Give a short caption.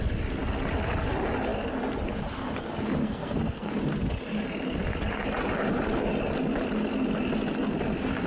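Orbea Occam AM mountain bike riding fast down dirt singletrack: knobby tyres rolling over packed dirt and dry leaves, with the bike rattling and clicking over bumps. Wind buffets the unshielded action-camera microphone, adding a low rumble throughout.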